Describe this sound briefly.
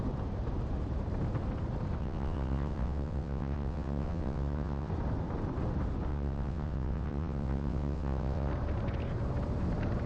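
Semi-truck on the move at road speed: a steady drone of engine, tyres and wind heard from the cab.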